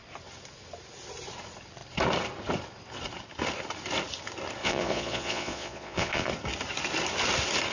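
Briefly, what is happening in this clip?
Dry palm-leaf thatch rustling and crackling as it is handled and stepped on, with a few separate sharp knocks of bamboo poles.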